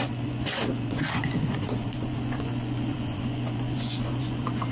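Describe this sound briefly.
Small hard plastic toy parts clicking and tapping as legs and wheels are snapped into a pink plastic toy hospital bed, with scattered sharp clicks over a faint steady low hum.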